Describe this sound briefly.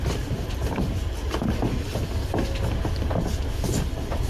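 Seibu 2000 series electric train running, heard from inside the car: a steady low rumble with wheels knocking over rail joints.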